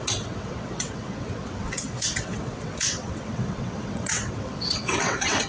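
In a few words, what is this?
tweezers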